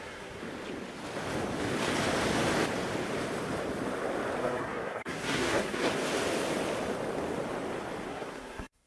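Ocean surf and wind noise on the microphone: a steady, even rush that swells around two seconds in, breaks off for an instant near six seconds, and stops abruptly just before the end.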